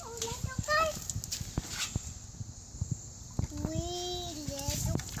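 A young child's voice: short high exclamations near the start, then a long drawn-out cooing "ooh" about three and a half seconds in. Scattered small sharp knocks and taps sound throughout.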